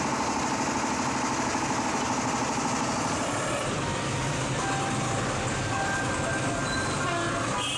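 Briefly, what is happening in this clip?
Busy street and market noise.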